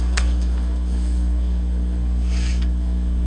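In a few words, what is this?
electrical hum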